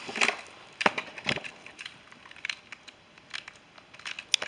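Half a dozen or so light clicks and knocks at uneven intervals, the sharpest near the end, over quiet room tone.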